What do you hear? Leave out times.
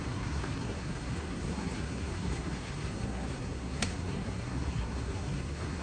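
Heavy rain falling on a paved city street.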